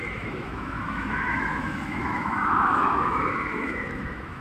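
Outdoor ambience: a steady low rumble with a brief louder swell about two and a half seconds in.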